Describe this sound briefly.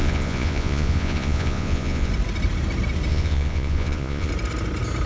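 Engine and road noise of a car heard from inside its cabin: a steady low rumble with a faint whine.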